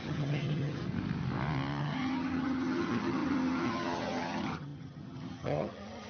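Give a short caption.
KTM motocross bike engines revving hard, the pitch climbing and dropping again and again as the throttle is opened and shut and gears change through the corners.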